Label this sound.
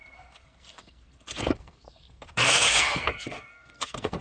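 miter saw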